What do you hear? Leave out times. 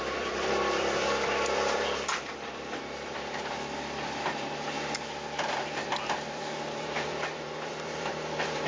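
Heritage diesel train running along the line, heard from inside the carriage: a steady engine drone with many irregular clicks and rattles over it.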